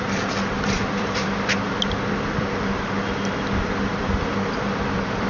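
Steady low room hum with a few faint clicks about one and a half seconds in.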